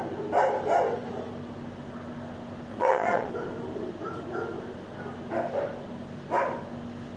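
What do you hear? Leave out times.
Dogs barking in short, separate barks.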